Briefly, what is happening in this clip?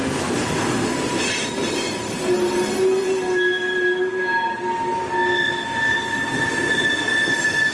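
Norfolk Southern coal hopper cars rolling past close by: a steady rumble and clatter of steel wheels on the rails.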